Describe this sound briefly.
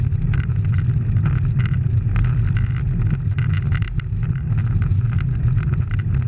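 Steady wind rush and road rumble on the microphone of a camera mounted on a racing bicycle rolling at speed.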